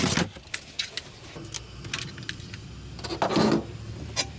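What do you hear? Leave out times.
Food-preparation handling noises: scattered clinks and knocks of dishes, utensils and cookware.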